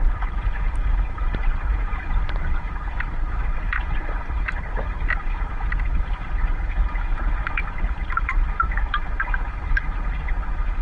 Vyzuonos, Lithuania, at the river and under the river
little waterfall at the river and the second part of recording is underwater recording of the same place